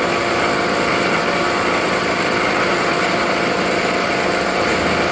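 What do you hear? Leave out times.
Milling machine taking a cut in metal under flood coolant: the spindle runs and the cutter chews steadily through the workpiece, flinging chips.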